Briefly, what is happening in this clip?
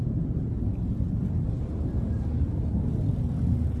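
Steady low outdoor rumble with a few faint ticks.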